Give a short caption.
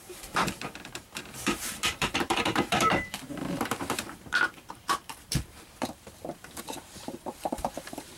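Irregular knocks, clicks and light rattles of a removable RV table and its post being handled and stowed in a storage compartment under a cup-holder console.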